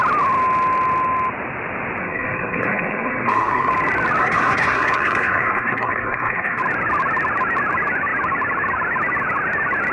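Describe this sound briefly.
MFSK digital-mode data signal received on shortwave through an Icom IC-R8600, over steady band hiss. Fast warbling data tones alternate with a steady single tone.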